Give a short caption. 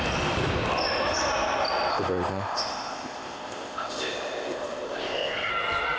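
Indoor futsal play in a large, echoing sports hall: the ball being kicked and bouncing off the hard floor in sharp knocks, shoes squeaking on the court, and players calling out to each other.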